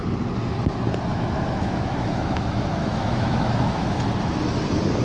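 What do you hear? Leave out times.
Police SUV engines running, a steady vehicle noise.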